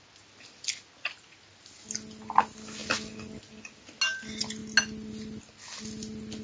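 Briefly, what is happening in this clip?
Close-up eating sounds: chewing, lip smacks and soft squishes as chicken is eaten from a bowl of rice porridge, with a few light clinks of a metal spoon against the bowl. A low steady hum starts and stops several times underneath.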